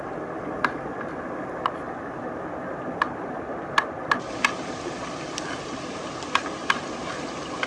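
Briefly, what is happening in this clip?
Kitchen knife chopping tomatoes on a wooden cutting board.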